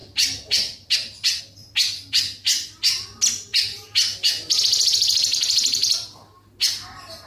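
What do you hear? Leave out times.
Konin sunbird calling its 'ngek ngek' call: runs of short, sharp, high-pitched notes in quick series broken by short pauses.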